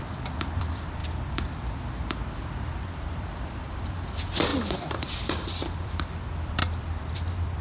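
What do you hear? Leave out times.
Tennis ball being struck by rackets and bouncing on the court.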